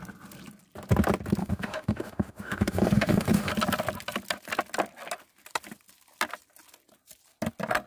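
A catch of small roach being shaken out of a wire-mesh fish trap into a plastic bucket: a rapid patter of fish tumbling and flopping onto the bucket and each other, with the trap's wire rattling. It is dense for about four seconds from half a second in, then thins to a few scattered taps.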